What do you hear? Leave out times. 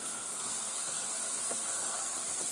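LNER Peppercorn A1 Pacific steam locomotive 60163 Tornado starting away, with a steady hiss of steam escaping low down at its cylinders, typical of open cylinder drain cocks on departure.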